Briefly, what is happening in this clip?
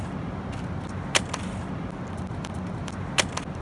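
Steady low rumble of city traffic.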